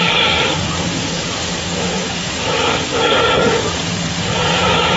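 Three faint breaths about two seconds apart, the first the loudest.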